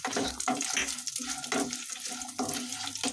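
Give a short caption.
Wooden spatula stirring and scraping sliced dried coconut, almonds, raisins and cardamom in hot ghee in a non-stick kadhai, with irregular clicks of the spatula against the pan over a light sizzle as the nuts roast.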